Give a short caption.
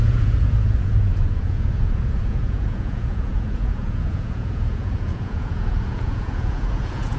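Street traffic.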